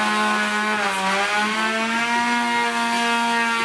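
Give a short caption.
Handheld electric router running at a steady whine.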